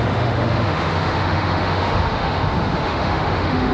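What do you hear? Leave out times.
Steady road traffic noise.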